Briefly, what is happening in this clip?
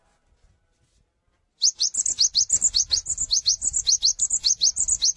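Cinereous tit (gelatik batu) singing.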